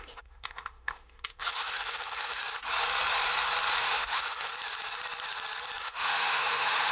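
Small electric gear motors of a 1980s Radio Shack RC tank whirring as they drive the tracks, powered through a rebuilt circuit on a 9-volt battery. A few faint clicks come first; the whir starts a little under two seconds in and shifts in tone, with short breaks, a few times.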